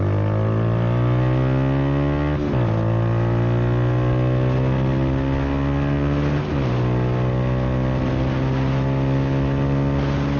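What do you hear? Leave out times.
Honda Invicta 150's single-cylinder four-stroke engine, breathing through a 28 mm Mikuni racing carburettor and a modified exhaust, pulling at full throttle through the gears. The revs climb and drop sharply at each of four upshifts, hold high near top speed of about 100 km/h with wind rushing past.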